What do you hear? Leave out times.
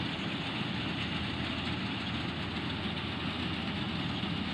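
Gill Preet 962 combine harvester's diesel engine and threshing machinery running steadily while cutting a mung bean crop.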